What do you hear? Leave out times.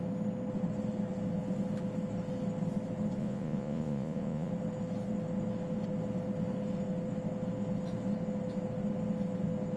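Boeing Jetfoil's gas-turbine waterjet propulsion heard inside the passenger cabin: a loud, steady drone with a constant mid-pitched whine running over it.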